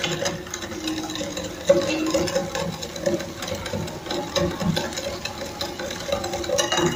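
Wire whisk beating an egg, sugar and oil cake batter in a glass bowl: a faint, rapid run of clinks and taps of the metal wires against the glass.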